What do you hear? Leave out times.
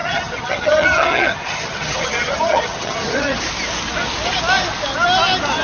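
Several voices calling out at a distance, overlapping, over a steady outdoor hiss.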